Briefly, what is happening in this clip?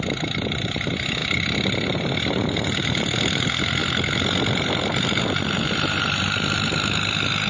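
Eicher 380 tractor's diesel engine running steadily as it puddles a flooded paddy field on cage wheels.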